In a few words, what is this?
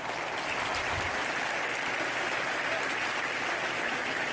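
applause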